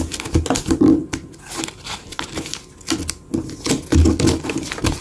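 Coloured origami paper being folded and pressed into creases by hand: faint, irregular crinkles and small crackling taps.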